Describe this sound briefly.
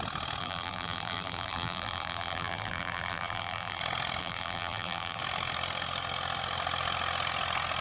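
Massey Ferguson 240 tractor's three-cylinder diesel engine running steadily under load while pulling a disc harrow.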